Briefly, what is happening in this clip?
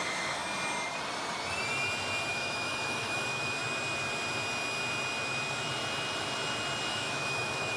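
Turbocharger-based homemade turbojet running with a loud rush and a high turbine whine.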